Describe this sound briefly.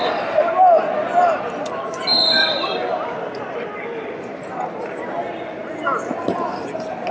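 Voices of coaches and spectators calling out across a large, echoing arena.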